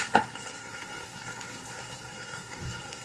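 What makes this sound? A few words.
simmering stew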